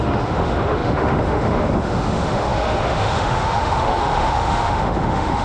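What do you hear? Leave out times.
Wind buffeting the camera microphone at about 24 mph on a downhill run, over a steady roar of wheels rolling on rough asphalt.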